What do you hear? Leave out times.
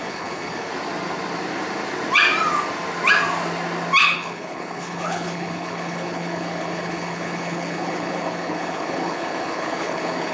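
Pug barking.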